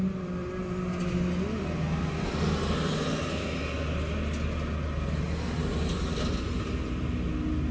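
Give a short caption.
Vehicles driving in.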